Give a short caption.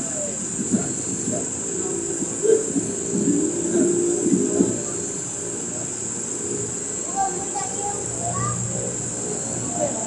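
Distant fireworks.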